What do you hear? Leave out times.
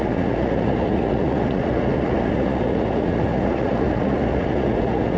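Steady rushing noise of flowing river water, with wind on the microphone.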